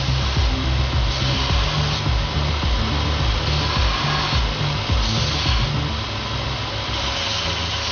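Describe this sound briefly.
A bench grinder converted into a 2x42 belt grinder runs steadily while a flat metal bar is pressed against the moving abrasive belt in repeated passes.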